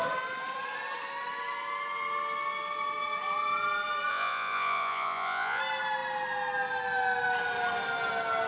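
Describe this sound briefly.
Several fire apparatus sirens sounding at once, their rising and falling wails overlapping.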